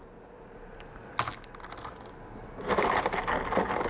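Small pieces of black lava rock clicking together as they are picked out by hand, mixed with the crackle of dry sphagnum moss being pushed aside. A single click about a second in, then a quick run of small clicks near the end.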